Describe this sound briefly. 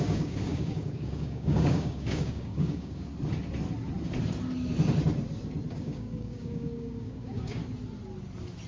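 Inside an Alexander Dennis Enviro 400 double-decker bus on the move: a steady low engine and road rumble.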